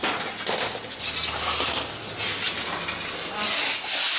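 A long wooden peel scraping and knocking inside a wood-fired brick oven as baked pav buns are raked out and dropped into a wicker basket. A run of quick scrapes comes near the end.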